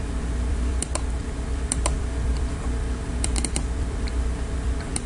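Computer mouse clicking, sharp ticks in quick pairs about four times, over a low steady hum.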